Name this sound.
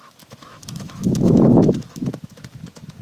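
horse hooves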